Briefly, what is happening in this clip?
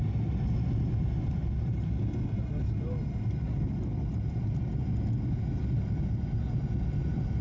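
Cabin noise of a Fokker 100 airliner taxiing after landing: a steady low rumble from its rear-mounted Rolls-Royce Tay turbofans at taxi power.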